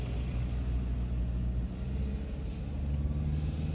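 Car cabin noise while driving: a steady low engine and road hum, with a low tone that grows stronger about three seconds in.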